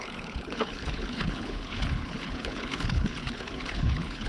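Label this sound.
wind noise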